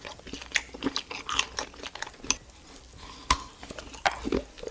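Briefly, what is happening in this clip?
Close-miked mouth sounds of biting and chewing a soft food, with frequent wet smacks and clicks.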